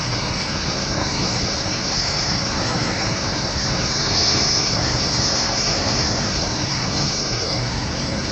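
Rolls-Royce RB211 jet engines of a Boeing 757 at taxi power as the airliner rolls past close by: a steady high hiss that swells briefly about halfway through.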